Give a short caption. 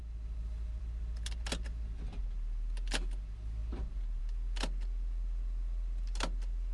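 1956 Chrysler Imperial on the move, heard from inside the cabin: a loud, steady low rumble of engine and road.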